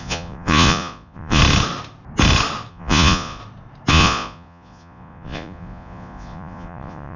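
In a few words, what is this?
rivet gun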